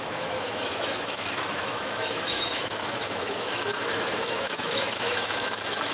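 Sabudana vadas deep-frying in hot oil in a kadhai: a steady sizzle with fine crackling, which picks up about half a second in.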